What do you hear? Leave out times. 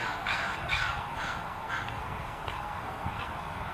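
Flock of Canada geese honking.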